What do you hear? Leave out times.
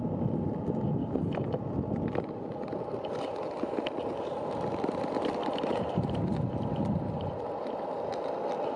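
A steady, rough rumbling scrape of something travelling over candled, breaking-up lake ice, with scattered sharp ticks and wind on the microphone.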